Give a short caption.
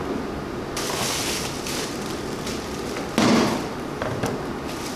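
Cardboard packaging and bubble wrap being handled.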